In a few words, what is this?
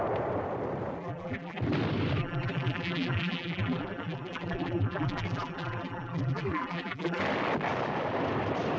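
explosion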